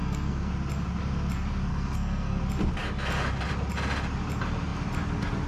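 Heavy tow truck driving: a steady engine and road noise.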